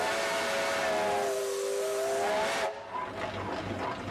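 Steam whistle on a 19 hp Port Huron traction engine blowing several notes at once over a loud rush of steam hiss. The pitch sags in the middle and rises again, and the whistle cuts off about three seconds in, leaving quieter engine noise.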